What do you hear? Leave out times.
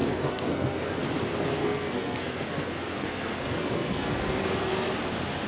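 Steady rain falling on standing floodwater, a continuous hiss.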